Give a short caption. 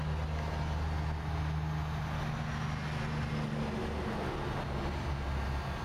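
A 1500-watt heat gun running on high: a steady fan-motor hum with the rush of blown air.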